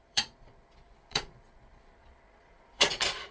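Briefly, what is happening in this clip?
Scattered sharp clicks and light clatter of a screwdriver and fan mounting hardware being handled inside a PC case while a case fan is unscrewed and moved.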